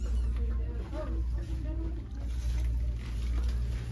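Indistinct voice in the background, rising and falling for the first couple of seconds, over a steady low hum of store ambience.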